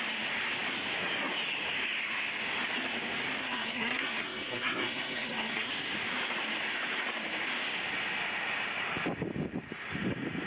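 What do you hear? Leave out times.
UIC-X passenger coaches of a locomotive-hauled train passing at speed close by: a loud, steady rush of wheels rolling on the rails.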